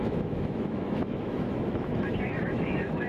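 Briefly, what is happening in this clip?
CHEPE passenger train heard from on board, its wheels running on the rails with a steady, loud rumble while it crosses a steel bridge.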